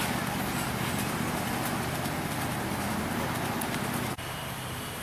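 Steady low engine hum over road traffic noise. It drops suddenly to a quieter hum about four seconds in.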